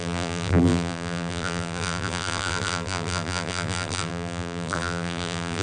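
A blue spatula stirring thick soap batter in a plastic bucket. There is a dull thump about half a second in, then a run of quick scraping strokes, about five a second, for around two seconds, and a single click near the end.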